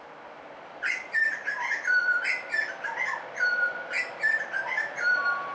Butcher Bird In Suburbia
bird, field-recording, Australia